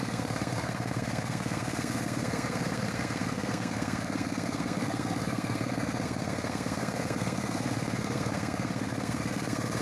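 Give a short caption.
Threshing machine running steadily under power, with a fast low beat from the drive.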